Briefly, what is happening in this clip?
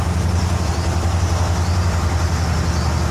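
Inboard diesel engine of a wooden river taxi boat running steadily under way, a loud, even, deep drone.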